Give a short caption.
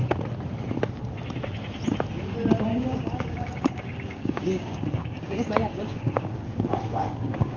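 Indistinct voices of people in the background, with scattered rustles and knocks from a phone camera rubbing against clothing as it is carried.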